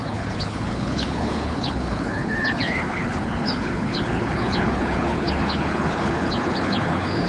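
Small birds chirping in short, sharp notes many times, with a brief whistled note about two seconds in, over a steady low background rumble.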